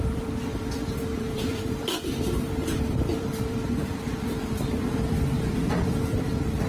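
Steady low rumble of a busy stall kitchen with a constant hum, broken by a few sharp clicks and clinks of utensils, the loudest about two seconds in.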